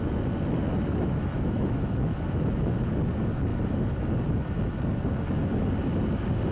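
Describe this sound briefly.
Steady rumble of a vehicle driving at speed, engine, tyre and wind noise together, heard from inside the vehicle.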